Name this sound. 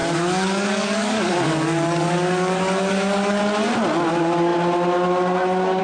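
race car engine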